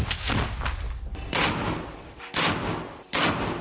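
Combat gunfire and blasts: a loud blast opens with a rolling low rumble and a few quick reports. Three more sharp shots follow, about a second apart.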